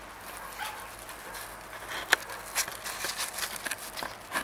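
Light footsteps and crackling on dry, littered ground close to the microphone: a scatter of soft clicks, with one sharper click about two and a half seconds in.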